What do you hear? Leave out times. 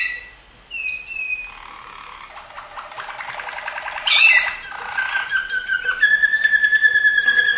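Domestic canaries singing: a fast rattling trill.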